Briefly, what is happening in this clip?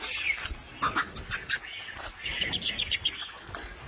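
A troop of rhesus macaques feeding together: short high chirps and squeaks come from many animals, over sharp clicks and rustling in dry leaves.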